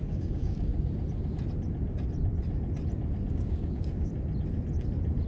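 Steady low rumble of wind on the microphone, with faint irregular ticks higher up.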